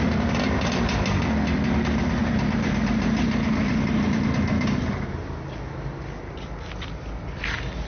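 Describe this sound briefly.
Suzuki Satria 120 two-stroke motorcycle engine running at raised revs.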